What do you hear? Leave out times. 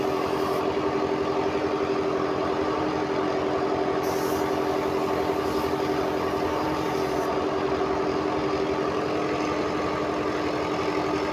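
Air compressor for a paint spray gun running steadily, a constant mechanical hum holding one pitch.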